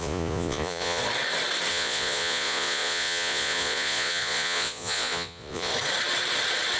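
Personal blender motor running steadily, blending a thick pancake batter. It cuts out briefly a little over four and a half seconds in, then runs again.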